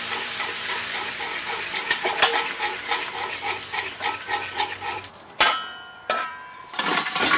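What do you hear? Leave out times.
Soy sauce sizzling in a hot wok while a metal ladle stirs and scrapes it, with many small clicks.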